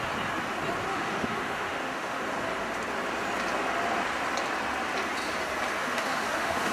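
Steady background din, an even hiss strongest in the middle range, with a few faint ticks about halfway through.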